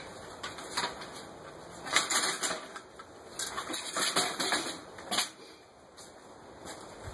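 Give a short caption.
Metal mesh screen sections of a homemade diamond trommel clinking and clanking irregularly as they are handled and fitted together on the frame.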